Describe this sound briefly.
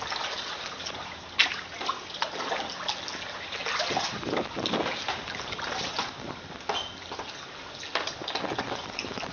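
Kayak paddling on calm water: water trickling and dripping off the paddle blades, with small irregular splashes as the blades dip in.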